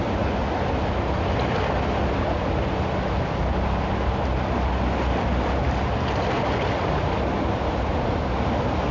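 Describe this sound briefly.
Choppy inlet water washing and splashing against boulders at the waterline, with wind on the microphone.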